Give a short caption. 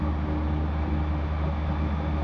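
JR East E231-series suburban train standing at the platform.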